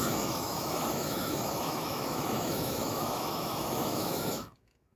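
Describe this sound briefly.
Propane roofing torch burning steadily as it heats the underside of a roll of torch-on cap sheet: a loud, even rushing of flame.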